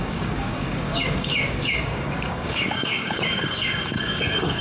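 A bird calling a quick run of short chirps, each falling in pitch, about three a second, over a steady high drone of insects. Light clicks of forks on plates come in during the second half.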